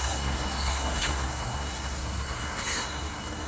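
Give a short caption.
Steady low outdoor background rumble with a few sharp clicks scattered through it and three faint, short, high chirps.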